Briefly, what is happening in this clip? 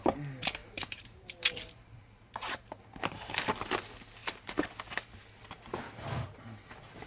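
A sealed trading card box being unwrapped and opened by hand: plastic wrap torn and crinkled.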